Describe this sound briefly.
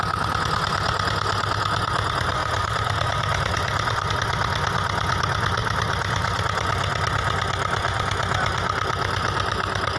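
Eicher 242 tractor's diesel engine running hard under load while hauling a trailer, a fast, steady, loud chugging with no let-up.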